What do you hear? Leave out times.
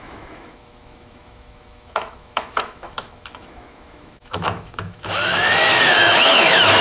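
Ryobi cordless drill boring a hole through a drawer slide mounting hole into the drawer.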